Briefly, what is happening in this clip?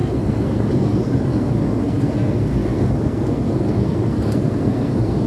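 Jet airliner cabin noise in flight: a steady, loud, low rumble of engine and rushing air heard from inside the passenger cabin.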